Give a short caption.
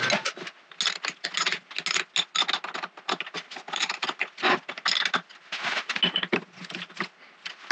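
1921 Dalton B4 metal lathe running, its drive belt clicking rapidly and evenly over a steady high tone.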